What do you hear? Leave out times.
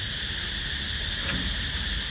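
Steady high-pitched insect drone, unbroken throughout, over a low background rumble.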